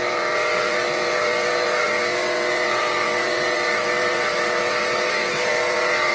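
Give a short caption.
Electric dog-grooming clippers running with a steady, unbroken buzz as they clip a dog's coat.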